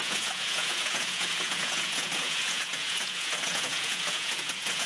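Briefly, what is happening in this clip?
Hail and rain falling onto a wet asphalt driveway: a steady, dense clatter of many small hailstones striking the pavement.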